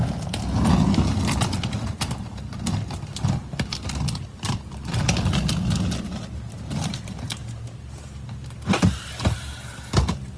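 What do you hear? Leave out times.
Quad roller skate wheels rolling over rough exposed-aggregate paving.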